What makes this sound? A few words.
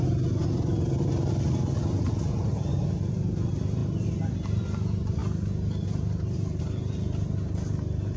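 engine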